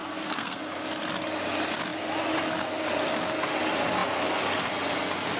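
Excavator's diesel engine running under load, a steady drone with repeated crunching and knocks of the machine and chain working. Towing the lifted pickup, the sound grows slightly louder.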